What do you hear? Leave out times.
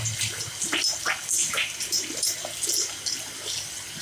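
Water from a push-button commercial tap running over hands into a ceramic basin, swelling and splashing as the hands move under the stream.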